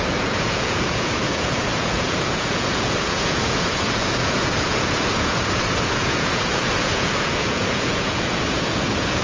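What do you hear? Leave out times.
Steady wash of surf breaking along a sandy beach, mixed with the rumble of wind on the microphone.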